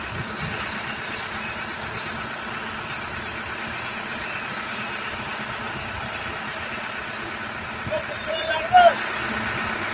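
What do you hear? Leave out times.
Heavy diesel engine of a construction vehicle running steadily.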